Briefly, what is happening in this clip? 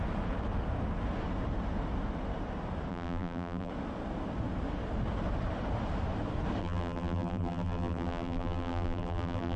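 A car driving steadily.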